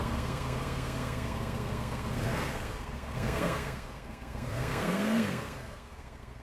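A 2007 Aprilia Tuono 1000 R Factory's 997cc V-twin engine catches just after the start and idles, then is blipped three times on the throttle. The last rev goes highest and is the loudest before the sound dies away near the end.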